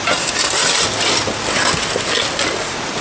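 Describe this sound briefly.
Rocks and soil being placed and packed by hand as backfill around concrete form tubes: irregular knocks, clinks and scraping.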